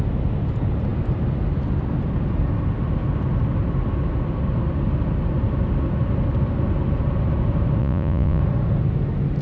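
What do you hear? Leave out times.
Steady road noise inside a moving vehicle cruising on an open road: a low rumble of engine and tyres.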